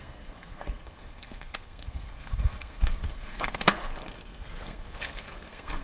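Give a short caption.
Mountain bike ridden along a forest dirt trail.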